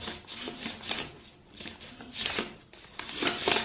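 Sheet of origami paper being folded and creased by hand, with irregular rustling and rubbing strokes that get louder and busier near the end.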